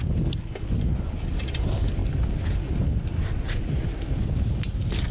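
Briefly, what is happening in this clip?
Wind buffeting the microphone of a camera on a moving bicycle, a steady low rumble, with a few sharp clicks and rattles from the bike as it rolls over the paved path.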